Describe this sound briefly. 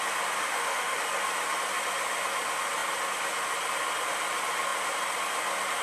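Bridgeport milling machine running with a steady hum as its spindle turns a pointed centre over the work.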